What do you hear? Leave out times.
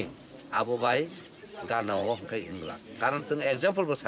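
Speech only: a man talking steadily in a language the recogniser did not transcribe.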